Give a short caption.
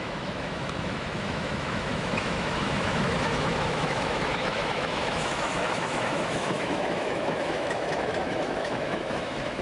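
Reading & Northern 4-6-2 Pacific steam locomotive #425 and its train passing close by, a dense rumble of the running engine and wheels on the rails.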